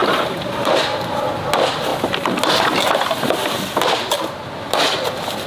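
Dead wooden poles knocking and clattering against each other and the log pile as they are handled, in a series of sharp knocks, with rustling of brush between.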